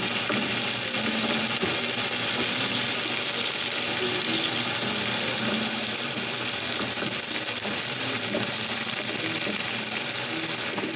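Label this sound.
frying potatoes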